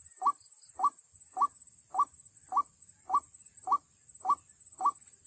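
White-breasted waterhen (ruak-ruak) lure call, a short rising note repeated evenly a little under twice a second, with a thin steady high tone behind it.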